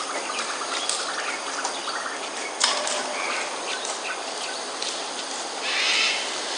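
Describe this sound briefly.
Harsh bird calls from roosting crows and cockatoos.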